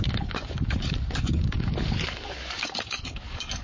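Footsteps crunching on railway track ballast, with many sharp clicks of loose stones shifting. The crunching is densest in the first two seconds and thins out after.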